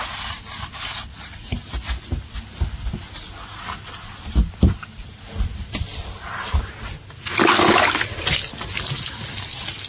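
Wet soapy sponge wiping a car's painted body panels by hand, with water dripping onto asphalt; faint, with scattered soft knocks and one brief, louder rush of noise about seven and a half seconds in.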